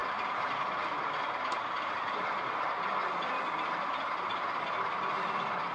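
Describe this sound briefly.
Model diesel locomotive running slowly on a model railway layout, hauling a rake of tank wagons: a steady, unbroken running sound.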